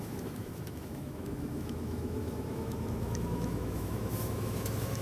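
Renault Trucks T 460 tractor unit's diesel engine, heard from inside the cab while driving, a steady drone that grows gradually louder and slightly higher in pitch over the last few seconds as the truck pulls along.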